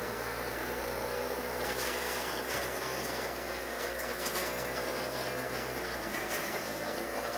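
Dump truck engine running steadily under load as it drives the hydraulic hoist that tips the bed, with the load of soil and gravel sliding out the back. The engine note shifts slightly about five and a half seconds in.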